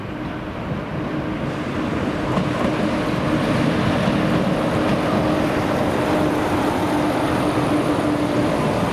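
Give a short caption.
A diesel train passing through a station.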